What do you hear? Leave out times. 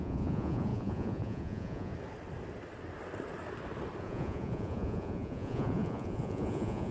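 Wind rushing over a phone's microphone while riding a skateboard down an asphalt road, with the wheels' rumble on the pavement underneath.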